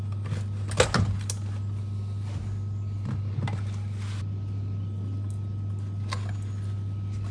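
Clicks and knocks of a deployed driver's airbag module being unclipped and pulled out of a Porsche Cayman S steering wheel, the loudest cluster a little over half a second in, over a steady low hum.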